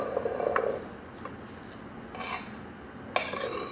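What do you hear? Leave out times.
Fingers scooping rice off a plate, with soft scraping and a few sharp clinks of dishes.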